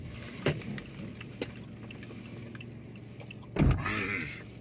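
Handling noise from eating sliced mango out of plastic bags: a few sharp clicks, then a loud knock about three and a half seconds in, followed by a brief plastic rustle.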